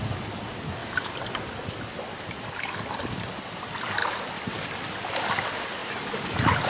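Shallow water splashing and sloshing around legs wading through a weedy, lily-covered flooded field, in irregular splashes over a steady background hiss.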